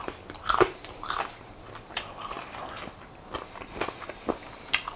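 A person chewing and biting roast chicken close to the microphone, with small irregular crunches and mouth clicks.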